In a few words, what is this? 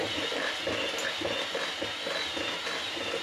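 mixing bowl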